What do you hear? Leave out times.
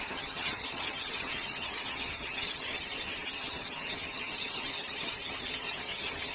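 Band sawmill blade cutting lengthwise through a rengas log, a steady hiss over the machine's hum.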